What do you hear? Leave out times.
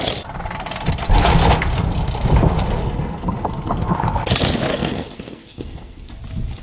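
Downhill mountain bikes riding over a rocky dirt trail: tyres crunching on stones and gravel, with irregular rattles and knocks as the bikes bounce. The sound changes abruptly several times as the shots cut.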